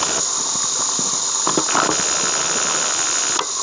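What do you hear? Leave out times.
Steady, high-pitched chorus of summer insects.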